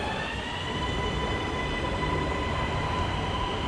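Electric metro train beside a station platform, its motors giving a whine that rises in pitch over the first second and then holds steady over a running rumble.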